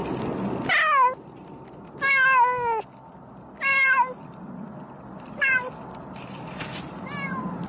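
Domestic cat meowing repeatedly at close range: five meows, each falling in pitch, the second the longest, after a second of rustling.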